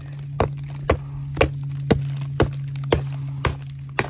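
Hand pick striking a soft chalky clay and rock face in a steady rhythm, about two sharp blows a second, ten in all, over a steady low hum.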